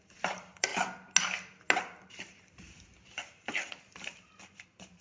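Metal spatula scraping and knocking against a kadhai while stirring lumps of jaggery in a little ghee and water, in irregular strokes, most of them in the first two seconds.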